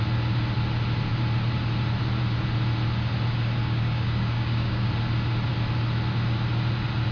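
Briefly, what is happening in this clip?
Steady flight-deck noise of an Airbus A350-1000 in climb: a deep, constant hum under a hiss of airflow and ventilation, with a faint steady tone held throughout.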